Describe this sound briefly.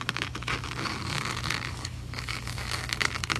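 Long fingernails scratching and tapping on a perforated Michael Kors bag, making dense runs of small sharp clicks.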